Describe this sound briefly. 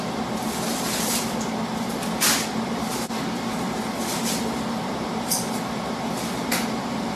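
Steady low hum of room background noise, with a few soft clicks scattered through it.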